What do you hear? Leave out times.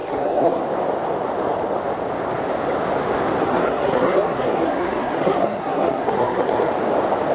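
Sea surf washing and breaking over the rocks of a reef-lined shore, a steady rush of water, with wind on the microphone.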